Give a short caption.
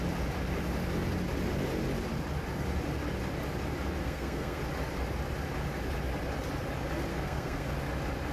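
Standing passenger train's diesel engine idling with a steady low hum.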